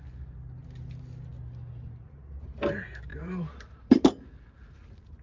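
Wrench tightening the brass flare nut of a flexible gas connector onto a furnace gas valve: light metallic clinks, with two sharp metal clinks close together about four seconds in.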